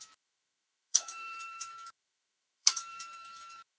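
Stylus tapping and scratching on a tablet screen during handwriting, in three short bursts of clicks about a second each. A faint steady high tone sounds while each burst lasts.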